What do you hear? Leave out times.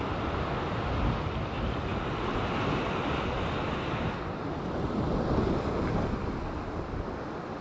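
Ocean surf breaking and washing over a rock shelf, swelling and easing with each set of waves, with wind buffeting the microphone.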